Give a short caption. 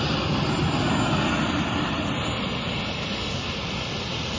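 Model gas turbine of a Carf Ultra Flash Evo RC jet running as the jet taxis on grass: a high, thin whine over a rushing exhaust, growing louder as the jet comes closer.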